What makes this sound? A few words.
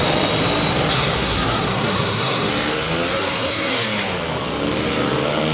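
scooter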